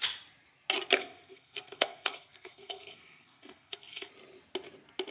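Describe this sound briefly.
Stainless steel kitchenware clinking.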